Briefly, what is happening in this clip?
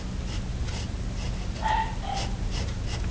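Pencil scratching on sketchbook paper in short, light strokes.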